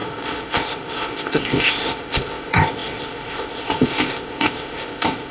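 Wooden spoon stirring dry ground spices in a glass measuring jug: a soft gritty scraping, with a handful of sharp taps as the spoon knocks the glass.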